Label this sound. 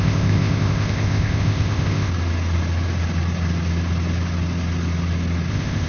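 combine harvester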